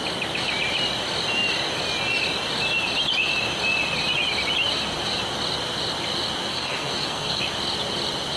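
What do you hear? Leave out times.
Dawn forest ambience: a steady chorus of insects trilling in rapid pulses.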